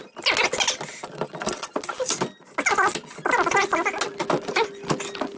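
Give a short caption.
Irregular scraping, knocking and rattling as a screwdriver works at the top edge of a washing machine's sheet-metal side panel and the panel is pushed into place.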